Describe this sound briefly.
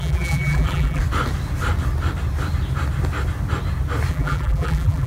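Bernese mountain dog panting, over a steady low rumble, with soft irregular ticks and a few faint bird chirps.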